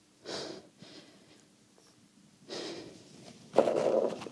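A performer's breaths and clothing rustle as she moves and crouches on a bare stage. The loudest sound comes near the end: a rustle and scrape as she takes hold of a small wooden bench on the floor.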